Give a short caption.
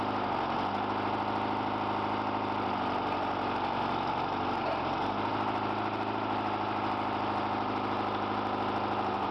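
Engine of an old forestry machine with a hydraulic knuckle-boom crane running steadily while the crane and grapple load rocks. Its note shifts slightly several times as the crane works.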